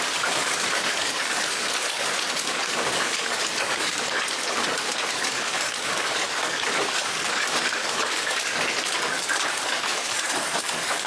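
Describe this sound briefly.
Hail and heavy rain pelting down, a steady dense hiss made of countless small ticks of stones striking the ground.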